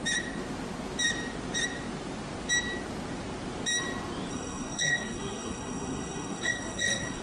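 Classical guitar strings bowed with a bow, giving about eight short, high squeaking notes, all on the same pitch, at uneven intervals.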